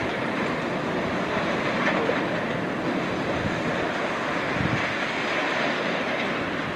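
A train running past on the track, a steady noise of wheels on rail that holds at one level.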